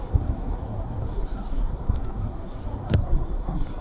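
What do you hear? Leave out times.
Outdoor ambience of songbirds chirping now and then in short high calls.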